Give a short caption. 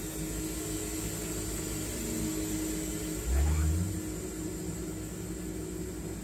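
Wood-Mizer LT70 Wide sawmill running steadily, its engine driving the bandsaw blade through a cedar log.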